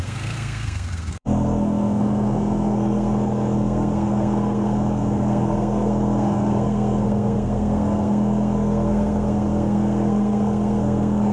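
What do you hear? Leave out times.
Ford 8N tractor's four-cylinder flathead engine running steadily at idle.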